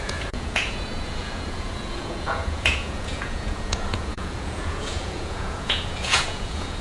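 Hand and finger massage: the fingers being squeezed and pulled give about ten sharp, irregularly spaced clicks and snaps over a faint steady low hum.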